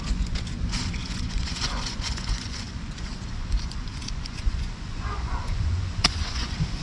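Small clicks and crackles of hands lighting a bee smoker, working a matchbox and white kindling at the smoker's mouth, with one sharp click about six seconds in.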